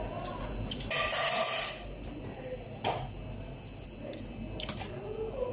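Plate and tableware clatter as food is handled while eating: a noisy rustling scrape about a second in, then a few light clinks and knocks.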